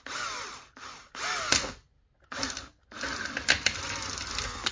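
Cordless drill with a small 3 mm bit boring a pilot hole into 3D-printed plastic. It runs in several short bursts with brief pauses, and the motor's whine rises and falls with the trigger.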